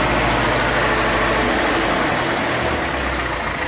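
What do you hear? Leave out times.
Ursus C-360's four-cylinder diesel engine running, first at idle.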